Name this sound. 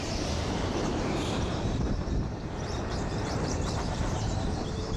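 go-kart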